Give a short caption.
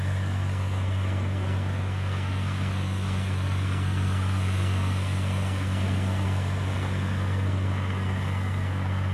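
A fishing boat's inboard engine droning steadily as it motors past, over the wash of waves on a rocky shore.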